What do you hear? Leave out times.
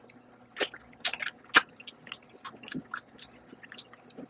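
Close-up chewing and wet mouth smacks of a person eating poached chicken and noodles.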